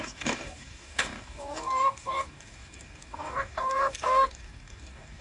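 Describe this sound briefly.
Chickens clucking.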